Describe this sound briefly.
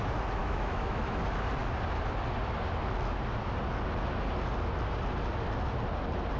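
Steady rushing noise of riding a bicycle through a road tunnel: wind on the handlebar camera's microphone mixed with the echo of passing traffic.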